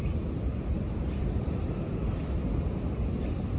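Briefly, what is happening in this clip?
Steady low outdoor rumble with no distinct event, the kind of background drone that wind on the microphone or distant traffic makes.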